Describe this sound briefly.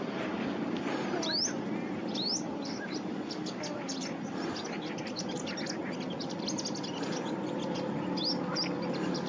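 Olive-backed sunbird singing.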